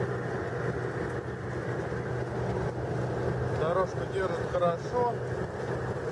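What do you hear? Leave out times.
A car running at highway cruising speed, heard from inside the cabin: a steady engine drone with road noise under it.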